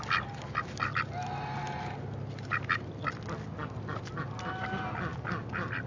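Pekin duck quacking in runs of short quacks, several a second, with one longer call about one and a half seconds in.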